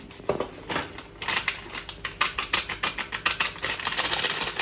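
A couple of knocks, then from about a second and a half in a fast, even run of sharp taps, roughly eight to ten a second.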